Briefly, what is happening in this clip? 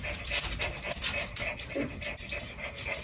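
Thinning shears snipping at a small dog's tail fur.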